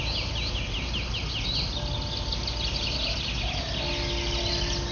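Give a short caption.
Many birds chirping and trilling at once, with rapid repeated chirps and a few lower whistled notes, over a steady low hum.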